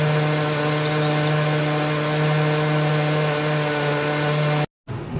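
A steady, even machine hum with a row of higher overtones over a light hiss, cutting off abruptly about four and a half seconds in.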